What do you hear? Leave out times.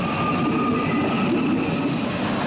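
A Régiolis regional electric train pulls out past the platform, its traction motors whining in a steady tone that creeps upward as it gathers speed.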